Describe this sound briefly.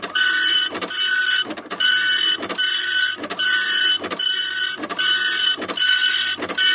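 Fax machine running its paper feed and print mechanism, a pulsing mechanical whine that repeats in a steady, even rhythm.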